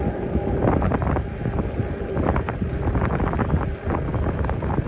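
Wind buffeting the microphone on a moving e-bike, with a faint steady whine that fades about four seconds in and a scatter of short rattling clicks.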